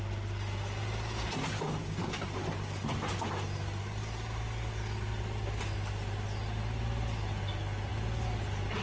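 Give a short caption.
Yanmar ViO mini excavator's diesel engine running steadily under hydraulic load while it digs.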